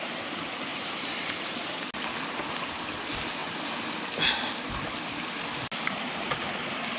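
Steady rush of a shallow rocky creek's running water, with a short splash about four and a half seconds in.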